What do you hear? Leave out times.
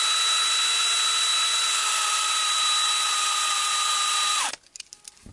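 36-volt cordless drill with a 3/16 inch bit drilling out the rivets on the base of a 1:64 diecast truck.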